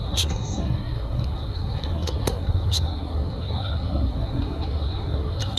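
A few faint, irregular clicks from a hand ratchet tightening the bolts of a 4T65E-HD transmission accumulator cover, over a steady high insect trill.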